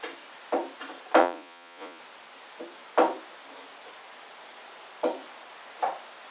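Steel pipe clamp being handled and adjusted on a glued-up panel of pine boards: a series of about seven sharp knocks and clacks, irregularly spaced, two of them louder than the rest.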